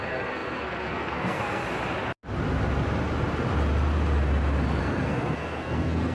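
City street traffic: a hybrid double-decker bus passing close, then, after a sudden brief dropout, steady traffic under a railway bridge with a deep engine rumble swelling for about a second just after the middle.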